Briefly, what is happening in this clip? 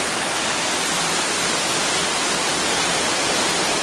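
Waterfall pouring down a rock face into a rocky pool: a steady, even rushing of falling water.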